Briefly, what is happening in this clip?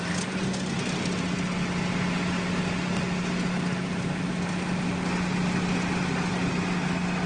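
Multiquip DCA180SSV portable generator set's diesel engine running at generating speed.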